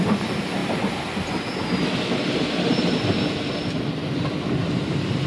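Vintage Hanna tunnel car wash machinery, water spray and brushes working over the car, heard from inside the cabin: a steady rumbling wash with hiss. A faint steady hum joins it about one and a half seconds in.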